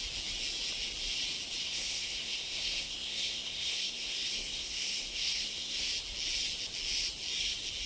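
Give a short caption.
Cicadas calling in chorus: a loud, high-pitched, shrill buzz that throbs rapidly and swells and fades in slow waves without stopping.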